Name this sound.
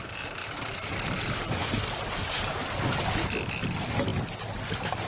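fishing reel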